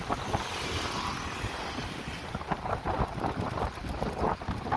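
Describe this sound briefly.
Street traffic and wind rumbling on the microphone, heard from a vehicle moving along the road.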